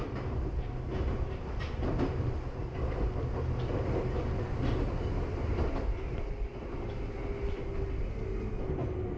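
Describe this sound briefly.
Meitetsu electric train running, heard from inside the driver's cab: a steady rumble with the clack of wheels over rail joints and a few sharp clicks.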